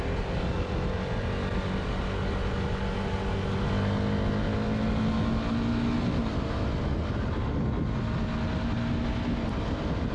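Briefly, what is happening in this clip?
CFMOTO 250SR's single-cylinder engine pulling under way, heard from the rider's seat over wind and road noise. Its pitch rises under throttle and steps abruptly between gears several times as it shifts without the clutch through a quickshifter.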